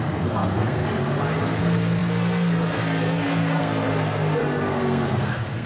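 Twin-turbo Ford Cortina drag car's engine revving up during a burnout, its rear tyres spinning in smoke. The engine note climbs, is held high, then drops back near the end.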